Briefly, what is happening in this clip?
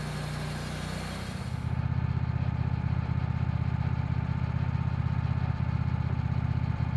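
Wood-Mizer LX150 portable band sawmill running, its engine humming under the hiss of the band blade sawing through a log.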